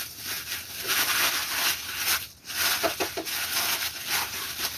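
Plastic bubble wrap rustling and crinkling as it is handled and unwrapped around a boxed item.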